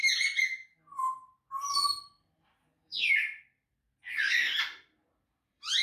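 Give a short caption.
African grey parrots calling: a string of about eight short whistles and squawks with gaps between them.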